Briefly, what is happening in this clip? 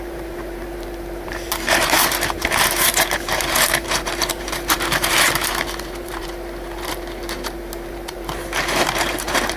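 Fingers rummaging through a pile of wet rough opal pieces on a plastic sheet.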